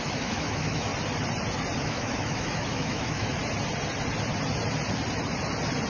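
Flash-flood water rushing through a street as a fast torrent: a steady, unbroken rush of water.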